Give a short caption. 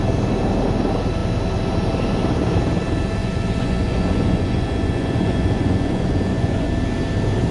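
Helicopter's turbine engine and rotor heard from inside the cabin at low power while taxiing: a steady low rumble with several steady whining tones above it.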